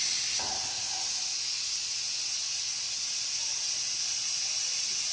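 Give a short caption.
Steady hiss of escaping steam from a live-steam model locomotive being readied.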